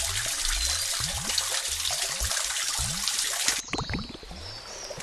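Thick liquid poured in a stream into a cup: a steady trickle with a run of short, low, rising glugs. The high hiss drops out abruptly about three and a half seconds in, while the glugging goes on.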